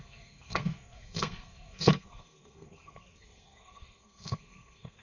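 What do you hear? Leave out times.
A large knife chopping a red onion on a wooden board.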